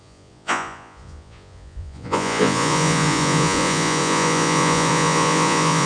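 A sharp knock about half a second in, then an electric blender (mixer grinder) starts about two seconds in and runs steadily with a steady motor hum, beating a thin egg-and-flour batter.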